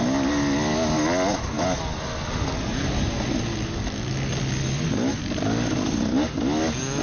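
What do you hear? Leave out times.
Off-road enduro motorcycle engine revving up and down over and over as the throttle is opened and closed while riding.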